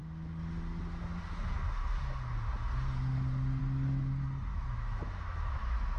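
BMW 135i's twin-turbo N54 inline-six running through a Milltek rear silencer, heard close to the exhaust tips while driving, its note fairly steady with a few steps in pitch. Heavy wind and road rush sits over the exhaust.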